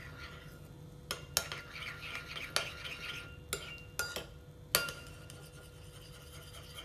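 Metal teaspoon stirring thin cream in a ceramic bowl: a soft scraping, with several sharp clinks where the spoon knocks against the side of the bowl.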